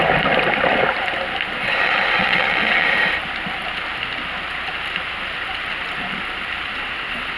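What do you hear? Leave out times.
A scuba diver breathing through a regulator underwater, about five slow breaths. Each inhale is a hiss through the regulator, and each exhale is a gurgling rush of bubbles.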